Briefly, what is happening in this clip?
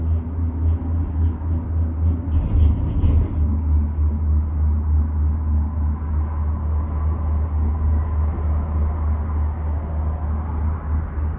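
Steady low rumble and hum of a Doppelmayr eight-seat gondola cabin running along its haul rope, heard from inside the cabin.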